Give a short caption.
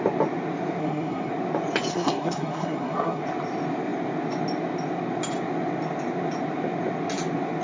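Small metal parts and tools of an Abu Ambassadeur 2500C baitcasting reel being handled on a workbench: scattered, irregular sharp clinks and clicks over a steady low hum.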